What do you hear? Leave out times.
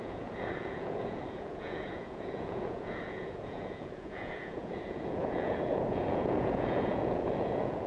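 Wind rushing over a helmet camera's microphone on a road bike riding at around 15 mph.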